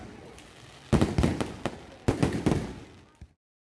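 Aerial fireworks exploding in quick volleys of sharp bangs, about a second apart, with crackling between them. The sound cuts off suddenly about three and a half seconds in.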